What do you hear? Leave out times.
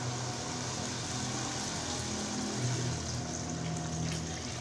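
Very hot sugar syrup being poured in a steady stream into a pan of ghee-roasted semolina, splashing and bubbling up as it hits the hot mixture.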